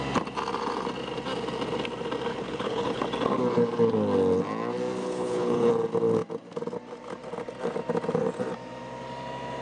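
A SunJoe 14-amp electric wood chipper/shredder runs with a steady motor whine while wood is fed in and shredded, making rapid crackling. About three and a half seconds in, the motor bogs down under the load and its pitch drops, then it picks back up.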